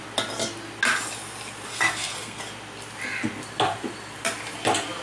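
Steel ladle clinking and scraping against a stainless-steel pressure-cooker pan while stirring cooked dal, with irregular sharp clinks about once or twice a second, some ringing briefly.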